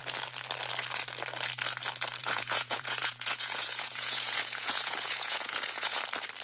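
Plastic foil bag crinkling continuously as it is crumpled and pulled open by hand, a dense crackle of many small clicks.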